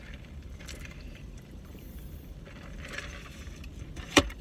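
Steady low rumble inside a car, with a few soft sips through a drinking straw and a single sharp click near the end.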